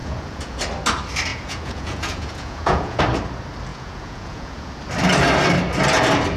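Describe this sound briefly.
1000-litre IBC tote in a galvanized steel cage on a steel pallet being pivoted by hand on asphalt: scattered knocks and rattles of the cage and pallet.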